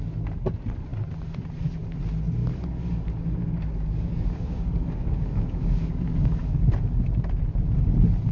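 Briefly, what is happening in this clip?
Car on the move.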